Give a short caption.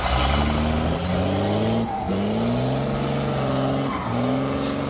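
Csepel D344 trial truck's engine working hard under load as the truck crawls through a steep ditch.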